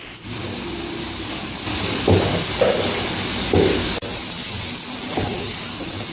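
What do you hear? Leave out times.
Pumpkin cubes frying in spiced oil in a pan.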